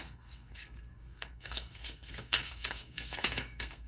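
A tarot deck being shuffled by hand: a run of faint, irregular card flicks and rustles over a low hum.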